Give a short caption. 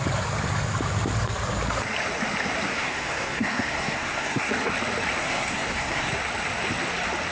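Small creek waterfall spilling over a rock ledge into a pool: a steady rush of running water.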